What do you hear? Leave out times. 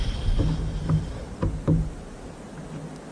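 Sea water slapping and knocking against a plastic kayak hull in irregular bursts, over a low rumble of wind on the microphone.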